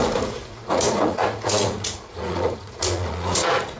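A Spriggan Requiem Beyblade launched from a ripcord launcher into a plastic stadium, then clashing again and again with a spinning Fafnir top: sharp clacks every half second or so over a steady whir of the spinning tops.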